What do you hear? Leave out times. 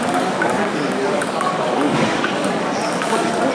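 Table tennis rally.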